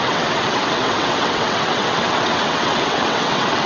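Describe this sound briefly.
Steady rushing of river water.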